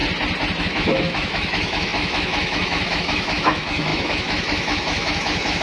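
Sawmill engine idling steadily, with one sharp knock a little past halfway through.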